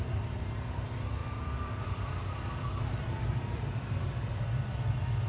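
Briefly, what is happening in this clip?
Wind buffeting the phone's microphone: a low rumble that swells and fades in gusts over steady outdoor background noise.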